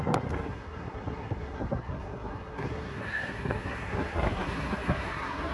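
Wind buffeting the microphone: a loud, rough low rumble broken by frequent irregular gusts.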